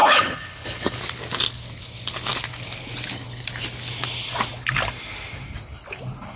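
A dog barks once, sharply, about a third of half a second in, then wades through shallow stream water with small splashes of its paws.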